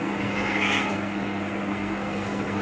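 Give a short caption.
Domestic cat meowing while stalking a house lizard.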